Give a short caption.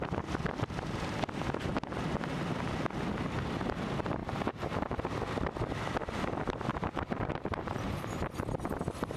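Motorbike running at road speed, heard from on the bike with wind buffeting the microphone and passing street traffic.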